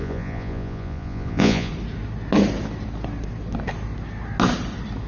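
Soldiers' boots stamping hard on tarmac in a ceremonial drill march: three loud, sharp stamps, the last two about two seconds apart, with a fainter one between them, each ringing briefly.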